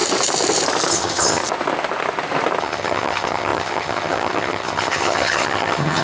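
Curry leaves sizzling and crackling in hot oil with spluttered mustard seeds, a tempering in an iron pan; the crackle is bright and dense for under two seconds, then drops to a softer sizzle as the tempering is stirred into the curry, with a low thump about six seconds in.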